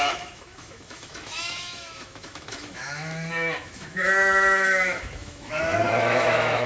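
Lambs bleating: about five separate calls, some with a wavering quaver, the loudest a little past the middle.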